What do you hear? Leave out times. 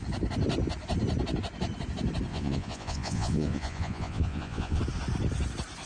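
French bulldog panting quickly and hard with its tongue out, cooling itself off in the heat.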